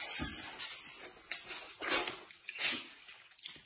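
Close-up eating noises: a person slurping and smacking at food, with two loud slurps about two and three seconds in.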